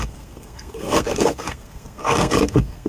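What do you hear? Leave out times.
Small kitchen knife cutting a hole into a green banana leaf midrib.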